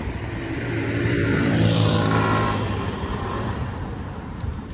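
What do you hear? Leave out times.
A road vehicle drives past.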